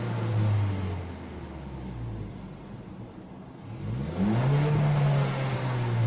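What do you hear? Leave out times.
Hyundai Kona 1.6L turbo four-cylinder idling through an aFe Takeda 304 stainless steel axle-back exhaust with muffler.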